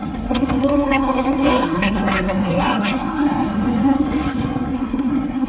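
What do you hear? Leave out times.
Inside a Mitsubishi Carisma GT rally car at speed on gravel: the turbocharged four-cylinder engine climbs in revs and drops back at each gear change, several times over. Gravel clatters against the car in many sharp ticks, and the co-driver's voice calls pace notes over the noise.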